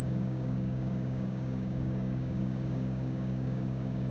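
Twin-engine Cessna 310's two piston engines and propellers droning steadily at climb power just after takeoff, heard inside the cabin, with a slight regular waver in the tone.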